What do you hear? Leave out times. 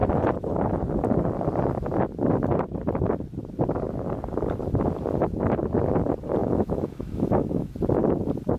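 Wind buffeting the microphone.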